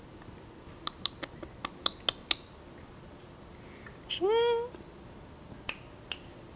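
Cat crunching dry kibble in a quick run of sharp clicks, then one short meow that rises in pitch about four and a half seconds in, with a few more single crunches after it.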